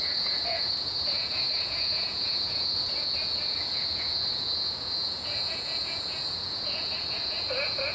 Frogs chirping, Cicada sounds
Zoom H2n MS+XY